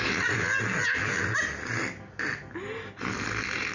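Women laughing in short, breathy bursts broken by brief pauses.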